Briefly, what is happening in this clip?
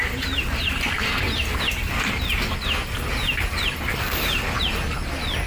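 Poultry calling in the background.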